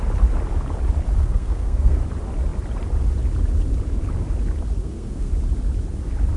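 Low, rumbling wind noise, most of its weight deep in the bass, rising and falling irregularly without any tone or distinct knocks.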